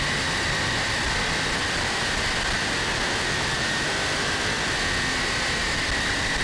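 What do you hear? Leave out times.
Big-block Chevrolet V8 of a dirt modified race car at racing speed, heard from a camera mounted on board. The engine and wind make a loud, steady noise that overloads the microphone, with a high steady whine on top.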